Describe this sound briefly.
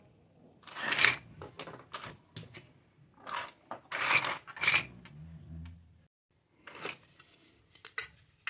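Small plastic toy kitchen pieces being handled, clicking and clattering against each other and the table in scattered sharp knocks.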